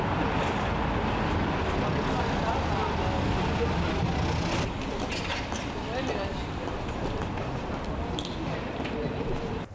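Street ambience: steady traffic noise with indistinct voices of passersby. The level drops a step about halfway through.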